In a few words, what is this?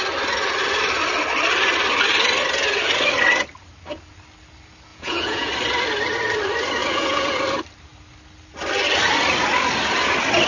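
RC car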